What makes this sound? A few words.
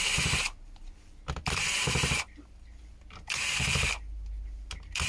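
electric screwdriver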